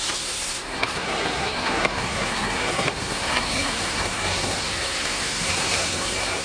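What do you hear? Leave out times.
Steam locomotives 2705 and 3642 working a train past: exhaust beats over train noise.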